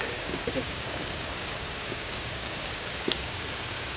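Steady, even hiss of outdoor background noise, with a few faint ticks.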